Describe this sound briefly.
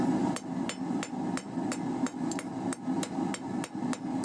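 Hand hammer striking a hot quarter-inch round steel bar on an anvil in rapid, steady blows, rounding and planishing a taper.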